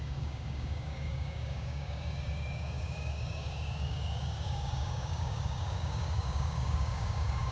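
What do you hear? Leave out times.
Airbus A320's jet engines spooling up to takeoff power.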